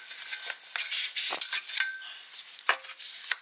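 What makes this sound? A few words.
tools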